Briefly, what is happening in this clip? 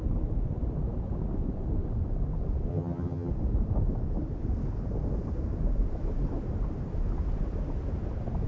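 Ocean surf where the sea meets lava, heard as a steady low rumble with no single wave or crash standing out.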